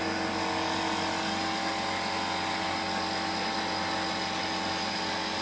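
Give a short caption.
Air compressor running steadily, its motor and pump charging the tank with air.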